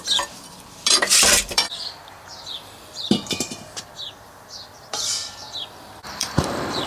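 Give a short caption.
Firewood logs knocking and clattering as they are handled and stacked inside a wood-fired oven.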